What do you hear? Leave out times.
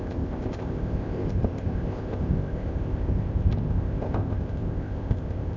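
Steady low drone of running machinery with a hum in it, and a few light knocks.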